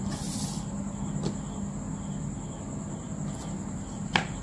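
A faint steady high-pitched whine, with a pen scratching briefly on paper near the start and small clicks of a plastic ruler being handled. The sharpest click comes about four seconds in, as the ruler is set down.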